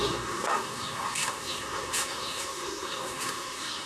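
A few short, sharp clicks over a faint background, the loudest one under a second in.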